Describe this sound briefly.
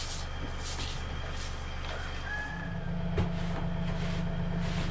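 Shovel and scraper scraping and knocking on a wooden coop floor as old straw bedding is cleared, a busy run of scrapes and knocks with a steady low hum underneath.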